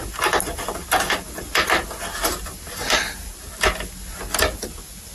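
Irregular small sharp clicks and ticks, two or three a second, from a short screwdriver turning the lamp-module screws into the plastic housing of an NEC M300X projector.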